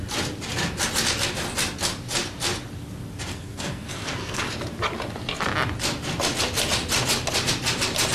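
Typewriter being typed on: quick runs of sharp keystrokes, several a second, broken by short pauses.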